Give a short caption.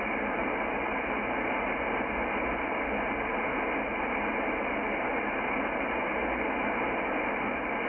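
Shortwave band static from a Yaesu FTdx10 receiver in upper sideband as its dial is turned through the 17.1–17.3 MHz utility band: a steady, muffled hiss with no station coming through. A few faint clicks sound over it.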